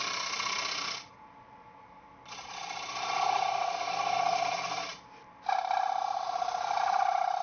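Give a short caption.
A gouge cutting a thin, microwave-dried alder plate turning on a wood lathe, the cut squealing with a steady high tone and chattering as the thin piece vibrates.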